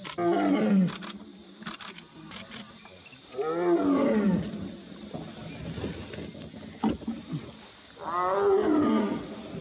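Tiger calling three times. Each call is a roar of about a second that rises and then falls in pitch.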